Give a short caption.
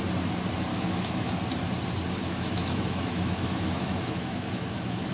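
Steady mechanical roar of a busy commercial kitchen with a low hum underneath, broken off for an instant at several edits.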